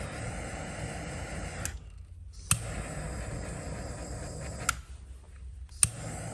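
Butane jet-torch lighter hissing steadily while heating shrink tubing. Twice the flame goes out with a small click and the hiss stops for about a second. Each time it is relit with a sharp ignition click and the hiss comes back.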